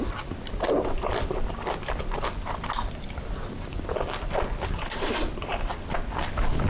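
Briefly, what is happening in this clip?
Close-miked eating of jajangmyeon made with chewy Chinese glass noodles: irregular wet chewing and biting sounds.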